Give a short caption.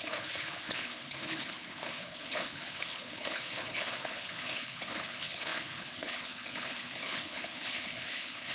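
Goat meat curry sizzling in a pan while a spatula stirs and scrapes it: a steady frying hiss with frequent short scraping strokes against the pan. The thick masala has begun to catch on the bottom.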